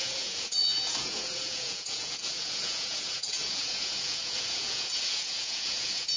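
Broccoli and fried potatoes sizzling steadily in a metal kadai while being stirred, with a few short scrapes of the metal spatula against the pan.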